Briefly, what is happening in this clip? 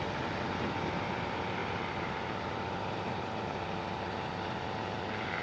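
Engine and propeller of a weight-shift ultralight trike running steadily in flight, heard from on board as a constant drone with a steady hum.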